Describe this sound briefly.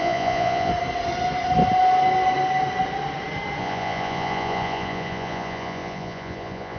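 Great Western Railway electric multiple unit accelerating away, its traction motors whining and rising steadily in pitch over wheel-and-rail rumble.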